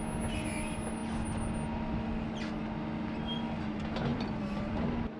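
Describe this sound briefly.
Backhoe loader's diesel engine running at a steady pitch while the rear bucket digs in a rocky pit, with occasional sharp knocks and scrapes of the steel bucket against rock.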